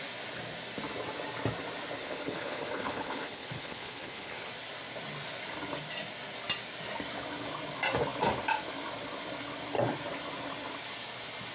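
Kitchen tap running steadily while dishes are washed, a continuous hiss of water, with a few sharp knocks of dishes being handled about two-thirds of the way through.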